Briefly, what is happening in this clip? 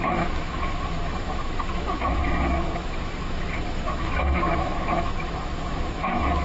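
Steady low rumble and hum aboard a small outboard-powered fishing boat.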